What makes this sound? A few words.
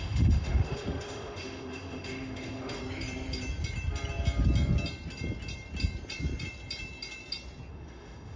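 crossing bell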